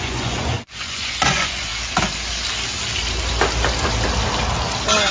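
Diced vegetables and meat sizzling in hot oil in a large wok, a steady hiss that cuts out briefly just before a second in. A few sharp clicks of the big metal ladle against the wok.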